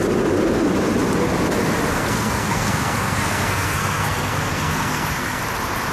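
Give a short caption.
Vehicles running, their motor pitch rising and falling several times over a steady rumble.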